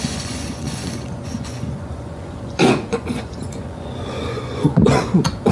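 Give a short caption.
A man coughing hard after a large dab hit of hash rosin vapour from a glass dab rig.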